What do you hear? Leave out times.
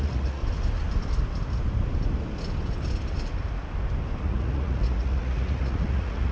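Steady low rumble of wind buffeting the GoPro's microphone and of tyres rolling over pavement on a fast downhill bicycle ride, with a few faint clicks.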